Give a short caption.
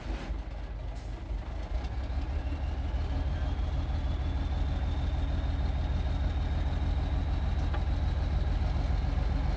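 Engine of a heavy road-construction machine running steadily.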